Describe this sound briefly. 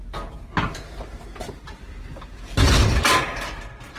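Metal slatted storage-cage door rattling and banging: a few light knocks.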